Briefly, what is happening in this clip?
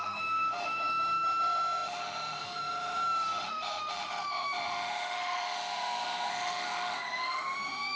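Fire truck sirens approaching.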